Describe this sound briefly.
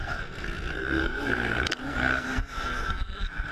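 2008 Yamaha YZ125's single-cylinder two-stroke engine revving up and dropping back again and again as it is ridden hard through the gears.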